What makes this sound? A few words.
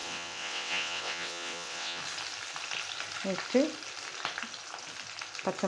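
frying onions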